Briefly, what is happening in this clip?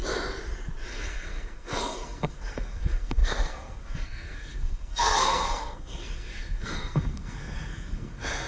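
A climber breathing hard under exertion while climbing.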